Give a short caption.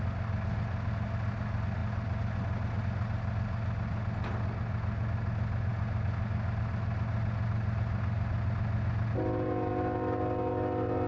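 Diesel freight locomotive approaching with a steady low engine rumble.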